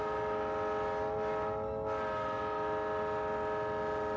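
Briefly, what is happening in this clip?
Nathan P3 three-chime locomotive air horn sounded in a string of blasts of different lengths.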